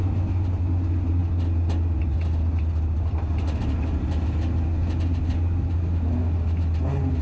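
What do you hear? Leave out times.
Four-cylinder engine of a Hornet-class dirt-track race car running steadily, heard from inside the car, with scattered knocks and rattles.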